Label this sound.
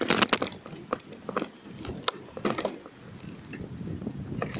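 bicycle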